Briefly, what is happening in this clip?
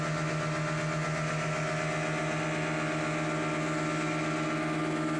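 Twin Yamaha 40 hp outboard motors running flat out at a steady pitch, over the rush of the spraying wake.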